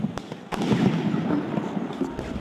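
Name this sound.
firecracker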